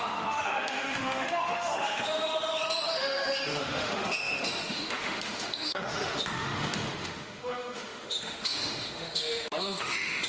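Sounds of a basketball game in an echoing gymnasium: indistinct, overlapping players' voices and the ball bouncing on the hardwood floor.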